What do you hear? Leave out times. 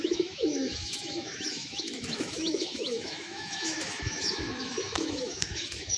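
Flock of domestic pigeons cooing at a loft.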